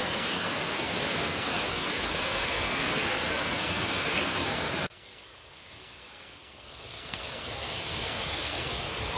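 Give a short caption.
Steady rushing of the River Ribble running fast through rapids.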